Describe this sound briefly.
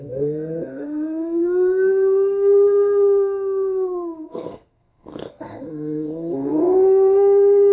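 A single canine howling.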